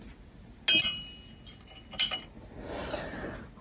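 Glass teaspoon clinking twice against a porcelain saucer as it is set down: one light clink with a brief high ring about a second in, then a softer tap just after two seconds.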